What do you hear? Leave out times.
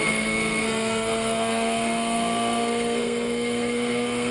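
Renault Clio Cup race car engine heard from inside the cockpit, running hard under racing load.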